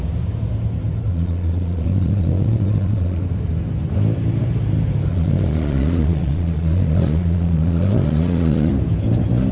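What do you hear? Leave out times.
A car engine idling and being revved in short blips, about half a dozen times, the pitch rising and falling with each rev.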